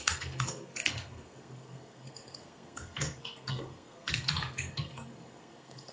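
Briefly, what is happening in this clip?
Computer keyboard typing, faint, in short bursts of keystrokes with pauses between.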